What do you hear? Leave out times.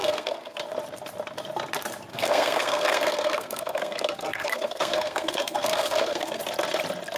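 Snail shells clattering and grinding against each other and the metal basin as hands scrub them in water, with water sloshing.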